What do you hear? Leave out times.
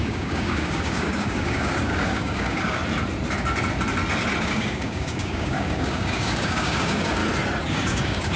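Freight cars of an FEC train rolling past at close range: a steady rumble of steel wheels on rail, with clicking over the rail joints.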